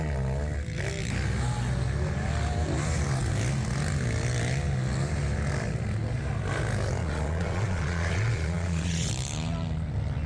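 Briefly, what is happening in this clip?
Several motocross bikes racing, their engines revving up and down as they pass, overlapping.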